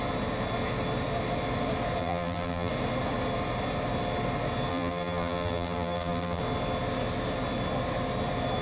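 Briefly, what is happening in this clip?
SRT QSY-built diesel-electric locomotive idling while standing at the platform.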